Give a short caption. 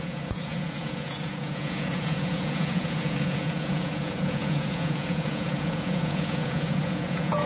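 Fried rice sizzling in a wok as it is stir-fried, with a metal spatula scraping and clicking against the pan now and then, over a steady low hum.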